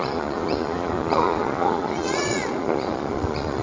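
Birds calling outdoors: a string of short, high chirps about twice a second, and about two seconds in one louder, arched, mewing call.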